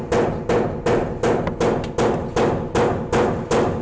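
Steady hammering: loud blows at an even pace of about three a second, each ringing briefly.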